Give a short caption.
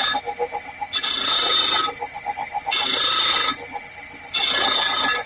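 Hand-sharpening strokes along the edge of a large circular meat-slicer blade.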